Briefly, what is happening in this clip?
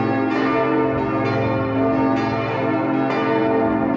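Church bells ringing in a continuous peal.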